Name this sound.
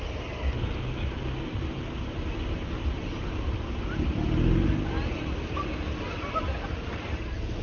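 car engine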